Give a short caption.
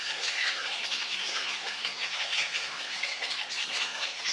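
Dense chorus of many birds calling at once: overlapping short high chirps and squawks with a few brief gliding notes, steady throughout.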